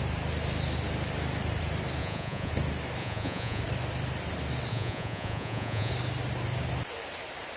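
A steady, high-pitched insect chorus drones without a break, with a faint soft chirp repeating about every second and a bit. A low hum underneath stops near the end.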